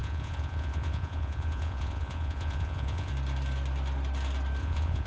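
Oliver 77 tractor's six-cylinder engine running steadily, driving the flat belt and spinning the circular sawmill blade free after a cut, with a constant low hum and a fine rapid ticking.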